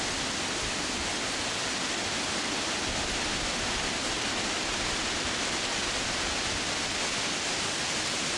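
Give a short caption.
Steady, even hiss of noise with no distinct event; no shot or other sudden sound stands out.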